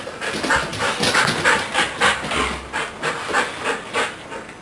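Siberian husky panting close by, quick breathy pants about three a second, cutting off suddenly near the end.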